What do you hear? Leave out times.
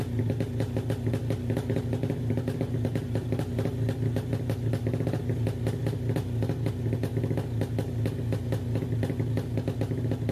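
Honda Supra motorcycle with a 200cc single-cylinder sleeper engine and a new Thai-style aftermarket exhaust, idling steadily with an even, unchanging note.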